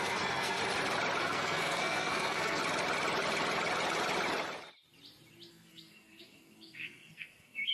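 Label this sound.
engine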